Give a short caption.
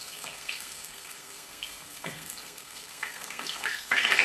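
Sesame-coated rice balls frying in shallow oil, a steady sizzle with faint crackles.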